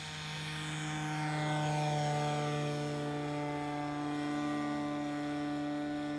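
Radio-controlled model Piper Cub's motor and propeller running at full power as the plane takes off and climbs: a steady droning tone, with a higher whine that slides down in pitch over the first few seconds.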